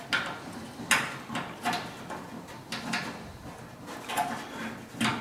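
Small steel captive-nut plate and locking pliers being handled and worked against a sheet-steel panel: scattered, irregular light metallic clicks and knocks.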